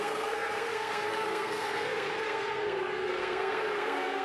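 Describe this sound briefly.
Several 600cc micro sprint cars' motorcycle engines running hard together, their pitches rising and falling as they work around the dirt oval.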